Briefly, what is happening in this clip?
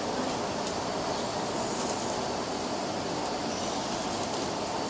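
Von Roll MkIII monorail train heard from inside the car.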